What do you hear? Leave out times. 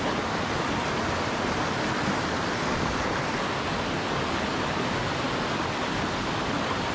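Rushing water of a mountain stream: a loud, steady rush with no breaks.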